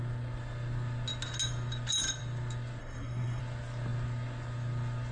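Tabbed metal thrust washers clinking against a planet carrier plate as they are set onto its gear posts: two light metallic clinks about a second and a half and one and a half seconds in, over a steady low hum.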